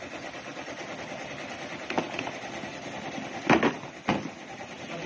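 Plastic knocks and clatter as thread cones and plastic storage bins are handled: a light knock about two seconds in, then two sharper ones close together near the middle, over a steady background hum.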